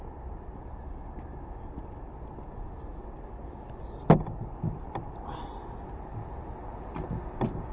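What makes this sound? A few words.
scooter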